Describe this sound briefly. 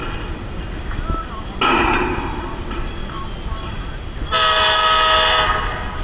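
A diesel locomotive's air horn sounding a chord of several tones.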